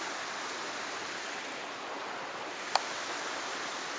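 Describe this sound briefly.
River water flowing and splashing over a bedrock ledge, a steady rushing wash.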